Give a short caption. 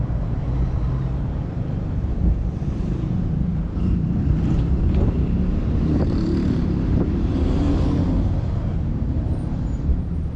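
Road traffic: cars driving past on the adjacent street, a steady low rumble that swells a few times as vehicles pass.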